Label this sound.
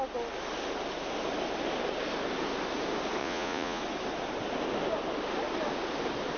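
surf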